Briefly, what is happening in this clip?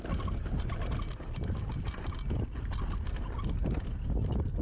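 Mountain bike running fast down a rough trail: wind buffets the rider's camera microphone in a steady low rumble, over constant quick clicks and rattles from the tyres and bike bouncing over the ground.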